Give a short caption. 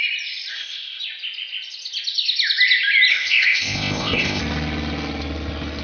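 Birds chirping in rapid, busy twittering.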